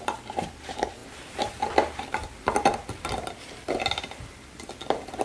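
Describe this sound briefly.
Yellow Labrador puppy gnawing a hard chew, with irregular clicks and scrapes of teeth on the chew.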